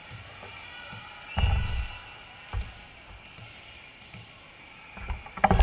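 Volleyball being hit and thudding during a rally: a heavy thud about one and a half seconds in, a sharp single hit a second later, and a quick cluster of loud hits near the end.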